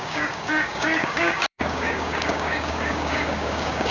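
Four short honking animal calls, each brief and on a similar pitch, in the first second and a half. After a sudden cut, a low steady hum with faint outdoor background.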